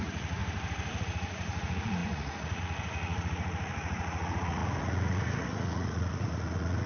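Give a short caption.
Steady engine hum and road noise from riding on a vehicle through street traffic, with other motorcycles and vehicles passing.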